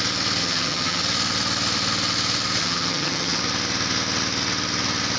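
Small boat engine running steadily at an even speed, with a fast regular pulse.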